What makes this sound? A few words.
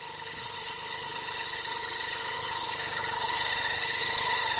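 motorcycle engine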